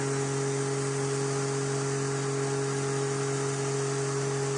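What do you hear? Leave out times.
Milling machine end mill cutting an aluminium plate: a steady pitched hum over a hiss of compressed air from a fogless coolant mister spraying the cut.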